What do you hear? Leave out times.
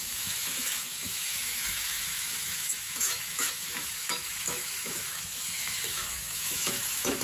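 Chicken pieces frying with onions and tomatoes in a metal kadai: a steady sizzle, with the spatula scraping and clicking against the pan as they are stirred.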